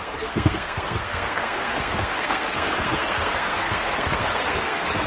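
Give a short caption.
Fast river water rushing through rapids, a steady even rush.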